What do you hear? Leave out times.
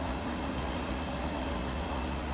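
Helsinki Metro M100 train running at steady speed, heard from inside the carriage: an even rumble of wheels on rail with a steady hum in several tones over it.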